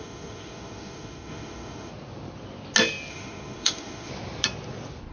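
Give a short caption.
3D-printed PETG-CF sine-wave joint cracking as it is twisted by a torque wrench.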